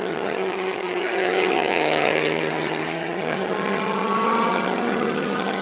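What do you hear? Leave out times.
1960s cigar-shaped formula racing cars at full throttle, engine notes climbing in pitch over and over as they accelerate.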